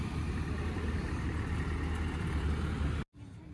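Loud, steady outdoor background rumble that cuts off suddenly about three seconds in, followed by a voice starting just before the end.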